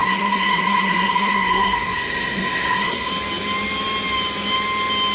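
Small 2-inch pneumatic polisher with a microfiber pad running steadily with a high whine, its pitch sagging slightly about two seconds in and then recovering.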